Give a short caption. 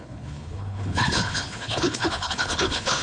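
A drunk woman's breathy, non-speech vocal noises: a short breath early on.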